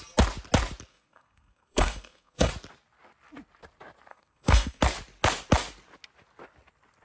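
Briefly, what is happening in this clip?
Handgun fired rapidly through a competition stage: loud sharp shots, mostly in quick pairs, with short pauses between groups of targets.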